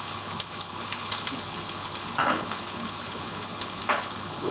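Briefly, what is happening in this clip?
Minced garlic and ginger sizzling in hot oil in a frying pan, a steady hiss with scattered small crackles.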